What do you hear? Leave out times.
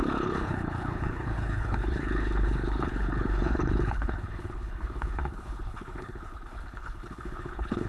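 A 125cc pit bike's single-cylinder four-stroke engine running steadily under throttle over a dirt trail, with the bike rattling over the rough ground.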